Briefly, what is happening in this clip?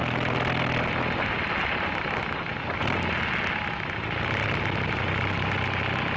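Triumph Bonneville parallel-twin engine under way, heard from on the bike.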